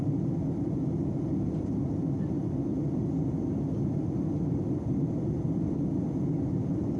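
Jet airliner cabin noise in flight: a steady, low roar of the engines and rushing air, heard from a window seat inside the passenger cabin.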